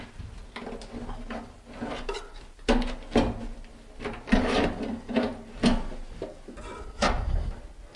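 Stainless steel double kitchen sink being pried and worked loose from a countertop it was stuck to with a bead of silicone: irregular creaks, scrapes and knocks that grow louder and more frequent from about a third of the way in.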